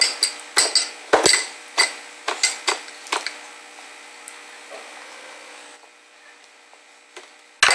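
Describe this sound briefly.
A metal spoon clinking and scraping against a glass bowl of baby food.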